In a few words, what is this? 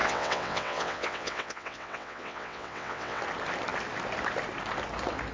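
audience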